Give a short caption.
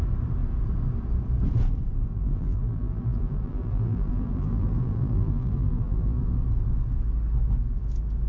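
Inside the cabin of a 2022 Proton Iriz with a 1.6-litre petrol engine and CVT on the move: steady low road and engine rumble.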